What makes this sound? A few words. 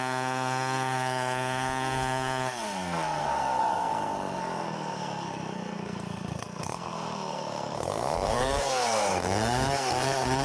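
chainsaw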